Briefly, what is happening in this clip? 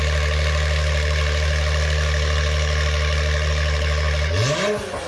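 2017 Acura NSX's twin-turbo V6 running through a stainless Armytrix valvetronic exhaust, idling steadily.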